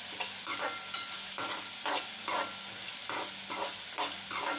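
Metal spatula scraping and clinking against a metal kadai in irregular strokes as raw peanuts and chopped onion are stirred, over the steady sizzle of frying oil. The onion is frying until it turns pink.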